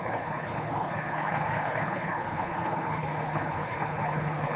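Jet engines of a taxiing four-engine Airbus A340 at idle thrust, heard from a distance as a steady rushing noise over a low hum, with one sharp click about four and a half seconds in.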